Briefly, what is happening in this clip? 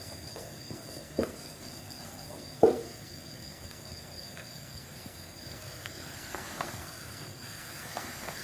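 A cricket chirping steadily in the background, with a few short knocks.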